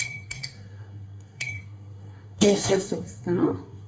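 Spoon clinking against a drinking glass while stirring a drink: a few quick clinks in the first second and one more about one and a half seconds in, some ringing briefly. A short spoken sound comes twice in the second half.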